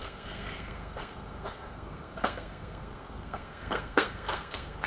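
Packaging and small items being handled by hand: a scatter of brief crinkles and taps, with several close together near the end.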